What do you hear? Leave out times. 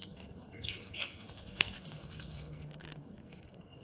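Stiff printed-cardboard 3D puzzle pieces being handled and slotted together: scattered sharp clicks and snaps, with short high squeaky scrapes as the tabs rub into their slots.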